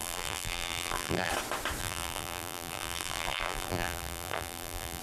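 Paper instruction booklet being opened and unfolded by hand: rustling paper with a few sharper crackles, the loudest about three and a half seconds in.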